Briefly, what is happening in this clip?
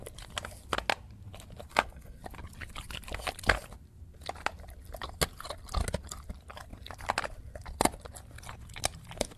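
Dog chewing and crunching a snack, in irregular bites with a few louder crunches, over a faint low hum.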